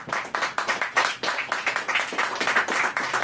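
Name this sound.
audience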